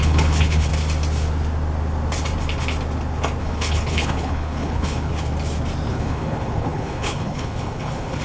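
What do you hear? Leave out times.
Box cutter blade scraping and slicing around the seam ridge of a styrofoam ball: short, irregular scratchy strokes. A steady low hum runs underneath.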